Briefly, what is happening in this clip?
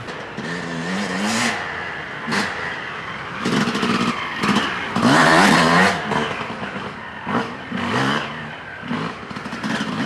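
Off-road dirt bike engines revving, their pitch rising and falling as bikes pass one after another.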